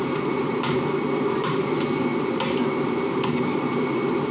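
Sharp clicks, five in all and about one a second, as a knife is worked through a large tuna's head behind the gill plate, over steady low background noise.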